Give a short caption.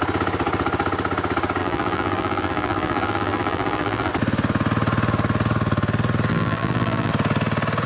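KTM 450 EXC's single-cylinder four-stroke engine idling steadily through its stock KTM silencer, just after starting, with an even rapid thumping.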